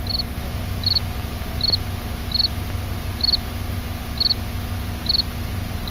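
A cricket chirping faintly, one short high chirp about once a second, evenly spaced, over a low steady hum.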